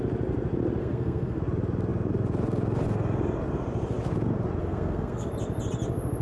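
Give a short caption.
Motorcycle engine running under way on the road, heard from on board.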